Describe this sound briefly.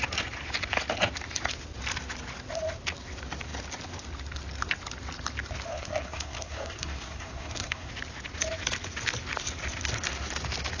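Metal engine parts of a Riga 12 motorcycle clinking and knocking as the aluminium crankcase and cylinder are handled and taken apart by hand, in irregular clicks and clatter with a few louder knocks.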